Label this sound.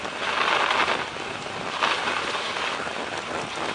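bicycle tyres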